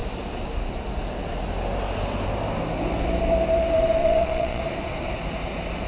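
Urban street ambience: a steady low rumble of distant traffic and rail vehicles, with a steady mid-pitched tone lasting about a second and a half from about three and a half seconds in.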